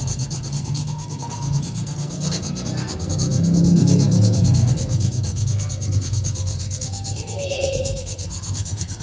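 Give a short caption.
Graphite pencil scratching back and forth on paper in continuous shading strokes, with a steady low hum underneath.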